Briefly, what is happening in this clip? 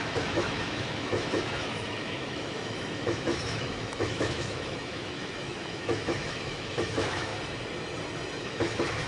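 Container wagons of a long freight train rolling past. The wheels clack in repeated groups over the rail joints, over a steady rumble.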